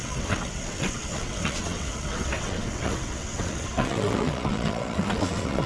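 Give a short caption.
Stephenson's Rocket replica steam locomotive running along the track, its exhaust and wheels on the rails heard from the tender.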